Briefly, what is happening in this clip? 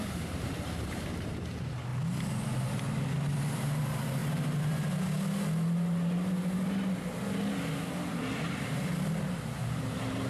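Engines of lifted mud-bog trucks running hard under throttle through a mud pit.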